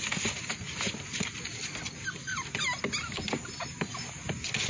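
Seven-week-old American Bully puppy giving a few short, high whimpers about two to three seconds in, over scattered rustling and handling noises in the grass.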